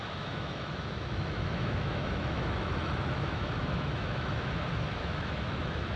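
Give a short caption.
Boeing C-17 Globemaster III's Pratt & Whitney F117 turbofan engines running at takeoff power, a steady heavy jet noise.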